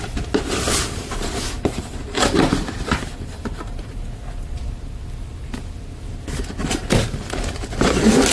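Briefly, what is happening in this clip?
A few light knocks of cardboard boxes being handled.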